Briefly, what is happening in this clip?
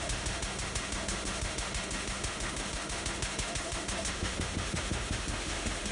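Lister D single-cylinder stationary engine running on its governor, a steady, even beat of firing strokes.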